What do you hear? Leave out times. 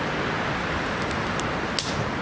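A crow cawing in several runs of three to six short, harsh caws, with scattered sharp clicks between the runs.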